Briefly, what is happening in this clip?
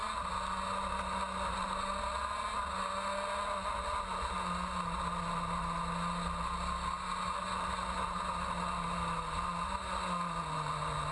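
125 cc two-stroke KZ2 shifter kart engine heard onboard.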